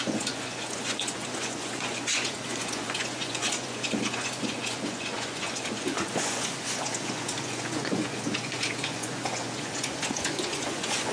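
Dog eating: faint, scattered chewing and clicking sounds.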